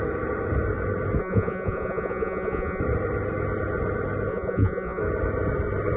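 Jolly Roger kiddie tractor ride running, with a steady electric hum from its drive and a few light knocks.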